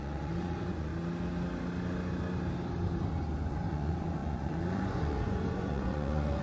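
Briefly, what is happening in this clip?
Snowmobile engine running steadily under way along a snow trail.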